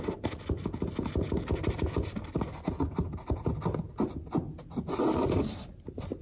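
Dense, irregular scratching and crackling as the plastic nozzle of a superglue bottle is rubbed along a split wallpaper seam and the paper is handled close to the microphone, with a short rustle about five seconds in.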